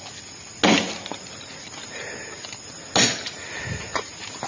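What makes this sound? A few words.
machete chopping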